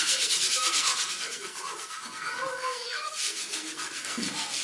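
A cloth wiping a glass tabletop in quick back-and-forth strokes, a fast, even rubbing that is strongest at the start and again in the last second and a half.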